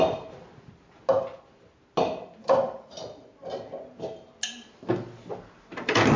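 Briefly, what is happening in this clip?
A string of knocks and clinks, some ringing briefly, as pewter tankards are picked up and set down on a wooden table.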